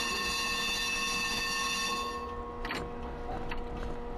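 Tram's warning horn sounding one steady blast that cuts off about two seconds in, over the tram's steady hum. A couple of sharp clacks follow as the wheels run over track joints.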